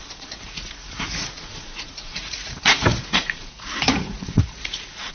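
Cloth rustling and a few sharp knocks as a fabric cover is handled at a wooden rabbit hutch, quiet at first, then several knocks from about three seconds in, the loudest a thump near the end.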